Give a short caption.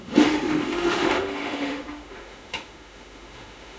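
Flat aluminium lid and a metal spoon knocking several times against a large aluminium cooking pot.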